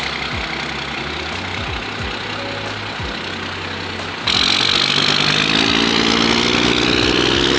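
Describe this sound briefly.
Square-body Chevrolet Suburban's V8 engine running as the truck pulls away.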